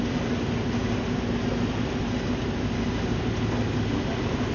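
Inside a bus driving in heavy rain: a steady engine drone with the hiss of tyres on the wet road and rain on the vehicle.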